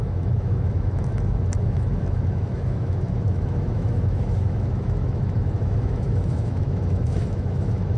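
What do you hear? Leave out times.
Steady low road and engine rumble heard from inside a moving car.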